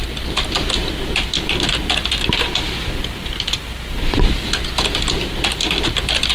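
Computer keyboard being typed on: faint, irregular key clicks as a command is entered.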